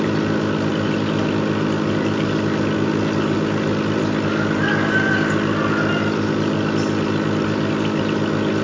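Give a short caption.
Aquarium filter pump humming steadily, with water trickling and splashing into the tank.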